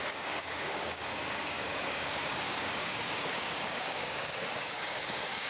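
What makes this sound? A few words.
freight train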